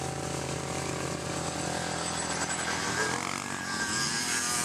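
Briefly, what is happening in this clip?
ATV engines revving under load as quads climb a sand dune, their pitch rising and falling with the throttle.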